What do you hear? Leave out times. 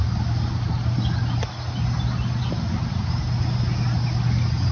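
Steady high insect buzzing over a low steady hum, with a horse's hooves thudding softly and irregularly on a sand arena.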